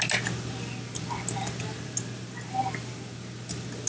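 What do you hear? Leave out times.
Typing on a computer keyboard with mouse clicks: light, irregular clicks in short runs with pauses between them, over a faint steady low hum.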